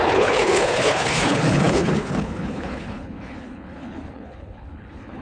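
F-16 Fighting Falcon jet passing by. Its loud rushing noise falls in pitch as it goes past, then fades away after about three seconds.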